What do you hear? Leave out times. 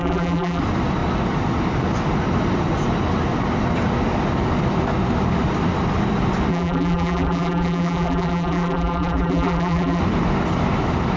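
Steady cabin noise inside an Airbus A319 taxiing: the jet engines running at idle with the air-conditioning rush, an even rumble and hiss with a faint steady hum.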